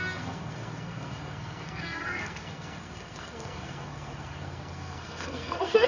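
Bernese Mountain Dog puppy whining: a short high-pitched whine fading out just after the start and another about one and a half seconds in, over a steady low hum.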